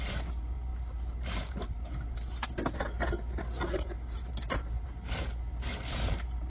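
Industrial sewing machine stitching in short spurts as gathered tulle is fed under the presser foot, over a low steady hum, with fabric rustling and a few sharp clicks, the loudest about four and a half seconds in.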